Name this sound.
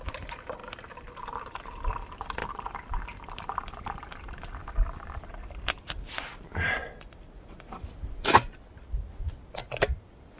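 pouring liquid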